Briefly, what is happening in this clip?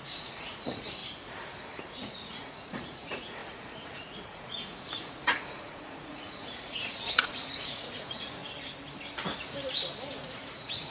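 Outdoor ambience with birds chirping.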